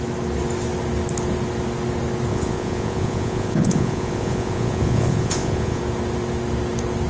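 Steady hum of classroom room tone from fans and ventilation, with a few faint clicks from a laptop being worked and one short low thump about halfway through.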